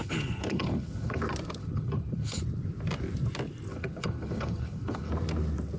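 Pedal-drive kayak under way: water lapping and slapping at the hull, with irregular clicks and knocks, over a low rumble of wind on the microphone.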